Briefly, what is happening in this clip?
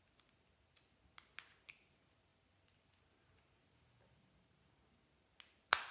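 Light ticks and scrapes of a metal pick against a small plastic toy block.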